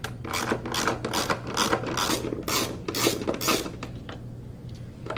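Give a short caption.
Ratchet wrench with a 3/8-inch socket clicking in short runs as it unthreads the screws holding a mower's front transmission cover, with pauses between screws. The clicking is faint.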